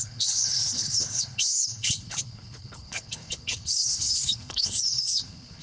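Baby monkey crying: a run of shrill, high-pitched squeals and short chirping cries, rising at first, that stops about a second before the end.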